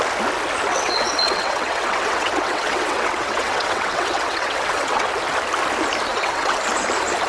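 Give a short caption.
Mountain valley stream flowing steadily, an even rush of water, with a few faint, brief bird chirps over it.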